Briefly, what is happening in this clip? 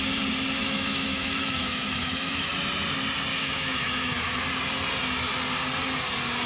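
Alcohol-burning Allis-Chalmers D21 super stock pulling tractor engine running flat out under load as it pulls the sled.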